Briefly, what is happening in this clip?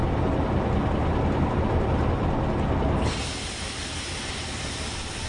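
Diesel passenger train standing at a platform: a steady idling rumble with a low hum.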